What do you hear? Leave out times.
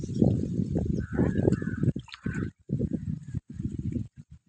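Low, irregular rumble of wind buffeting the microphone, rising and falling in gusts.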